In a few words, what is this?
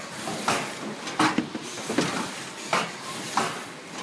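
filling machine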